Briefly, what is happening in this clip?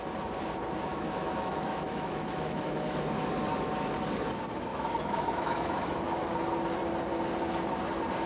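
A tug's engine running steadily under wind and sea noise, a constant mechanical drone with a few steady tones in it.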